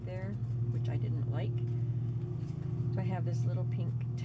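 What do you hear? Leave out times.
A loud, steady low hum that runs on unchanged.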